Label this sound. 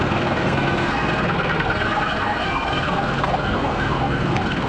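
siren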